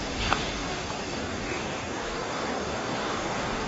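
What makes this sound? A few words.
bird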